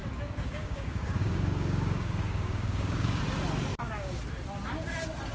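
Busy market ambience with voices of people around, and a motor engine running close by for a couple of seconds near the middle. The sound cuts out for an instant about three and a half seconds in.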